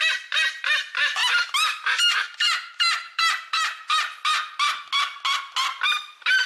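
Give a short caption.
Red-legged seriema calling.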